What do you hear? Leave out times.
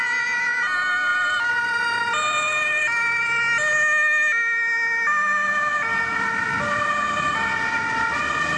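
German two-tone emergency sirens (Martinshorn) of ambulances and an emergency doctor's car responding. Several sirens sound at once, each alternating between a high and a low note and out of step with the others.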